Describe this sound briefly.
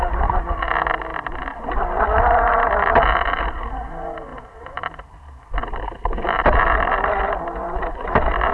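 Muffled underwater sound picked up through a camera housing on the bottom of an inlet: churning water noise with a wavering hum, broken by a few sharp knocks.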